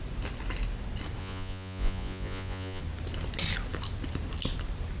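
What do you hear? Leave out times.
A person biting into and chewing a slice of thin-crust pizza.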